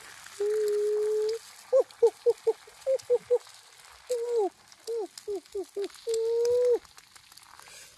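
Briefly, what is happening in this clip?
A man's wordless vocalizing.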